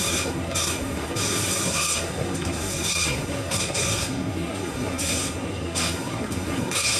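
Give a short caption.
Electric baby swing cradle rocking on its fourth speed setting under a 6 kg load: a steady motor hum with repeated short squeaking bursts from the swing mechanism.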